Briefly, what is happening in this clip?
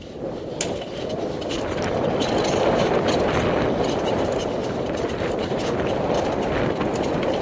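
Mountain bike descending a dirt trail at speed: the rolling noise of the tyres on the ground with sharp clicks and rattles from the bike over bumps, swelling and easing as the pace changes.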